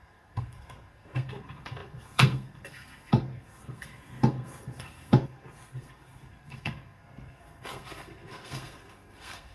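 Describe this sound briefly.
Knocks and clicks of a hand floor tyre pump being worked, pressurising a fridge compressor that lies with its suction line facing down.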